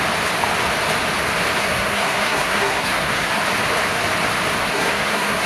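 Steady hiss of a wok of escabeche sizzling and simmering in its vinegar over a wood fire.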